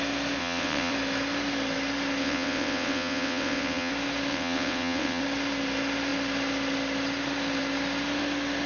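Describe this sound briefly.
Caterpillar backhoe loader's diesel engine running at a steady speed with a constant hum while the backhoe digs.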